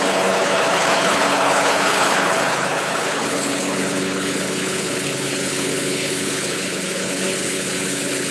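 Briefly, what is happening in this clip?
Sentry 14V-B outdoor warning siren sounding a steady tone during its test.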